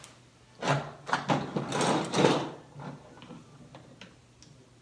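Screwdriver tightening the stock screws of a Diana 240 Classic air rifle in its wooden stock: about two seconds of quick clicks and scraping starting about a second in, then a few light ticks.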